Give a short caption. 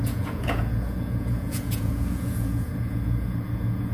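Personal refrigerator's compressor humming steadily on being plugged in but not starting, drawing about 3 A.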